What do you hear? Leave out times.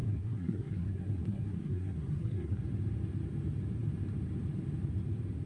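Steady cabin noise of a Boeing 777-300ER in climb, a deep rumble from its GE90 engines and the airflow, heard from a seat near the rear.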